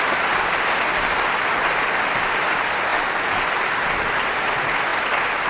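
Audience applauding, a dense, even clapping that holds steady throughout.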